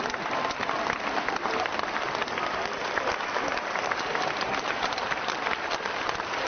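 Audience applauding: dense, steady clapping that cuts in suddenly just after a moment of silence and holds at an even level.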